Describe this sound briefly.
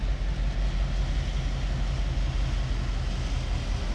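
Serbian Railways class 661 diesel locomotive, EMD 16-567 two-stroke V16, approaching and passing close by with a loud, low engine rumble.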